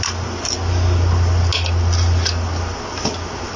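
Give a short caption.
Scattered sharp clicks of wooden barbecue skewer sticks tapping and scraping against plastic plates and bowls as food is picked at.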